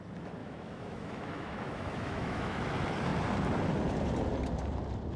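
Land Rover Defender driving past on a gravel road: tyre and engine noise swells to a peak about three seconds in and then fades, with a few sharp ticks near the peak.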